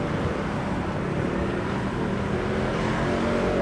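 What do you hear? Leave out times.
City street traffic.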